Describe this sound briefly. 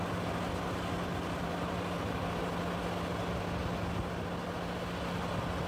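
New Holland combine harvester running, its engine and threshing machinery droning as it harvests wheat.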